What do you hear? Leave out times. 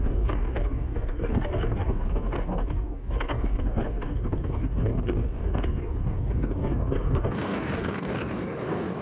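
Wind buffeting the microphone of an action camera on a descending mountain bike, over the rattle of tyres and bike on a dirt and gravel trail.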